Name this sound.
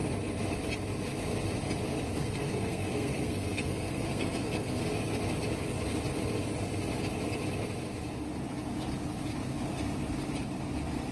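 drill press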